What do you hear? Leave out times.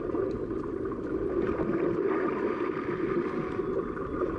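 Muffled water sloshing and gurgling close to the microphone of a camera floating at the waterline.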